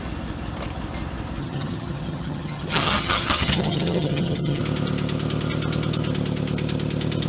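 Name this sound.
car engine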